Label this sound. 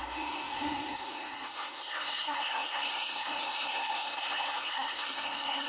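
rotary tool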